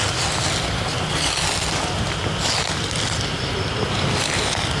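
Footsteps crunching and rustling through dry leaf litter, with thin branches and twigs brushing past in uneven spells. There are two sharp twig snaps, one about three seconds in and one near the end.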